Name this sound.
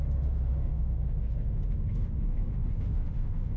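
car engine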